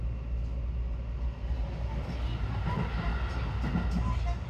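JR commuter train running, heard from inside the passenger carriage: a steady low rumble from the running gear on the rails, with a few fainter higher tones about two and a half to three and a half seconds in.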